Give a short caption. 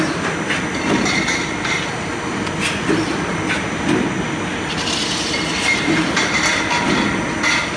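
Double-action mechanical power press running an automatic blank-and-draw line on stainless steel coil: a steady machine din with repeated metallic knocks and clinks.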